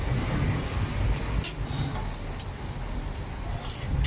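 A few light clicks and metal taps over a steady low rumble: hands working the chain and steel rails of a pickup truck's luggage cage.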